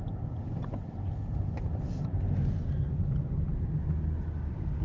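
A car driving along a street, heard from inside the cabin: a steady low engine and road rumble, with a brief hiss about two seconds in.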